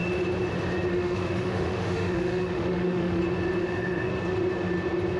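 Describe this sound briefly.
Tank cars of a long freight train rolling past: a steady rumble and clatter of wheels on rail. High, held squealing tones from the wheels come and go over it.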